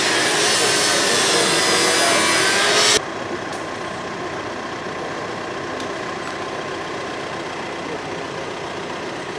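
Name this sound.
power saw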